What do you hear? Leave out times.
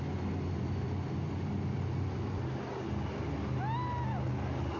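Monster truck engine running loud in an arena, its pitch shifting as the truck drives across the dirt.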